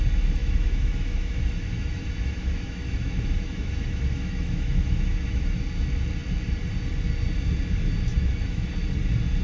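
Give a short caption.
Cockpit noise of a Cessna Citation V taxiing: a steady low rumble with thin, steady whine tones from its Pratt & Whitney JT15D turbofan engines running.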